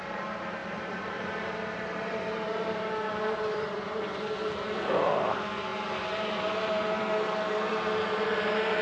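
Camera drone hovering overhead: a steady, many-toned propeller hum that grows slowly louder, with a brief rustle about five seconds in.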